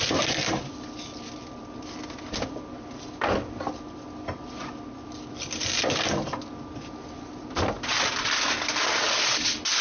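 Chef's knife cutting through a bundle of asparagus on a wooden cutting board: a few separate scraping cuts, one with a sharp knock of the blade on the board. Near the end, aluminium foil is pulled from its box with a longer crinkling rustle.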